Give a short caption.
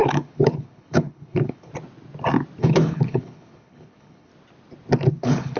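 Hand pop-rivet tool being squeezed to set a blind rivet through an aluminium bracket.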